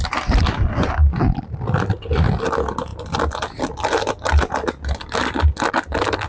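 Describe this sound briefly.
Irregular crackling, clicking and tearing in a kitchen: potatoes frying in hot oil in a wok, with lemongrass and shallots being handled and dropped into a glass blender jug.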